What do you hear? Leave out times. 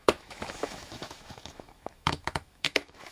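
Plastic packing straps round a cardboard box being snipped.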